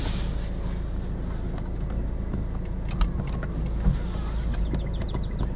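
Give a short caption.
Agitated cattle mooing.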